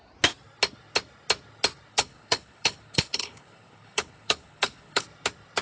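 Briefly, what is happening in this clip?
Blacksmith's hand hammer forging leaf spring steel on an anvil.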